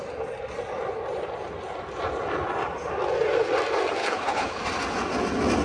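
Military jet making a low pass: the engine noise swells to a loud rush with some crackle, and its tone drops as the jet goes by.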